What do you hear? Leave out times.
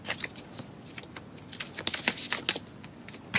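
Photocards slid into clear plastic binder-sleeve pockets: faint crinkling of the plastic with light clicks and taps, coming on and off.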